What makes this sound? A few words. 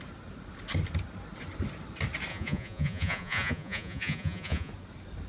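dog claws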